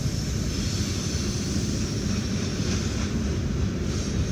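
Freight cars rolling past on the rails: a steady rumble of steel wheels on track, heard from inside a car.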